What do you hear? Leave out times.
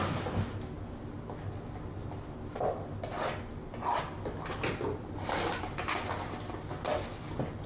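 Small cardboard trading-card boxes being handled on a table: irregular taps, knocks and scrapes as they are picked up, moved and set down, over a faint steady hum.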